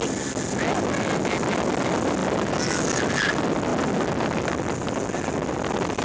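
Wind buffeting the phone microphone on a motorboat running at speed, over the steady rush of the boat through the water. It grows a little louder near the end.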